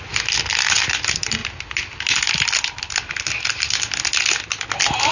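Foil trading-card booster pack crinkling in the hands and being torn open, a run of irregular sharp crackles.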